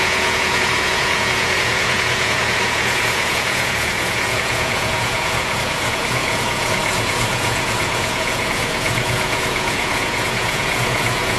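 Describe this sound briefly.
Horizontal band sawmill running steadily as its blade cuts through a large mahogany block: a continuous machine drone and sawing noise with a steady high whine.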